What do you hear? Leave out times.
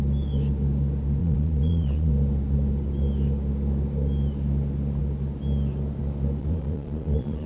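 Steady low rumble of a Víkingur 1135 fishing boat's Yanmar diesel engine running at speed.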